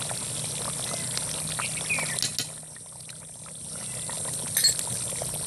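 Thin chicken curry with potatoes simmering and bubbling in a metal kadai, a steady wet burble. A spoon clicks sharply against the pan twice about two and a half seconds in, and again near five seconds.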